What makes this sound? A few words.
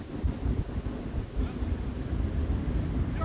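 wind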